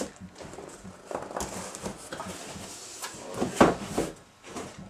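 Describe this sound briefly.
Cardboard boxes being handled on a table.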